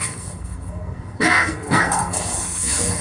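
Indistinct voices murmuring in a small room, with a sudden louder burst about a second in. A waiter's spoken 'enjoy' comes at the very end.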